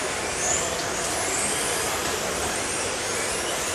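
Electric radio-controlled touring cars racing around an indoor track: several high-pitched motor whines rise and fall over a steady hiss.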